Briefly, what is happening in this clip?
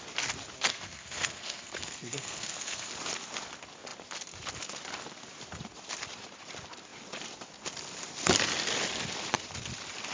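Leaves and branches rustling and snapping as someone pushes through dense undergrowth on foot, with uneven crackles and footsteps throughout.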